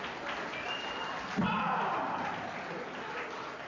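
Audience applauding and cheering, with shouts from the crowd that are loudest about halfway through.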